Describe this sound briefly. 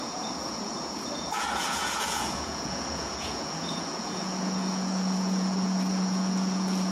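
Evening insect chorus: a steady, high-pitched droning trill.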